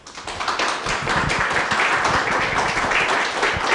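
Audience applauding. The clapping starts about half a second in, builds within a second and then goes on steadily.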